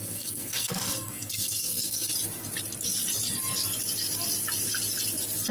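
Tap water running and splashing onto a metal sauce-dispenser tube in a stainless-steel sink while it is scrubbed with a brush, with a few short knocks, the loudest near the end.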